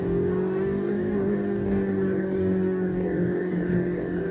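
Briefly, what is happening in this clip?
Sport motorcycle engine heard from on board at track speed, its pitch rising and falling with the throttle.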